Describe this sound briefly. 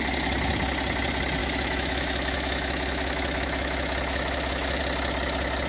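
Ford 4610 tractor's three-cylinder diesel engine idling steadily, heard close to the engine bay.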